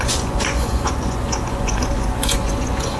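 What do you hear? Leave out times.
Close-miked chewing of soft walnut cakes (hodu-gwaja) filled with sweet red bean: faint, scattered wet mouth clicks and smacks.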